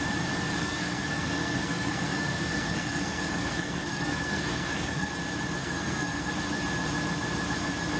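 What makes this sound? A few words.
truck engine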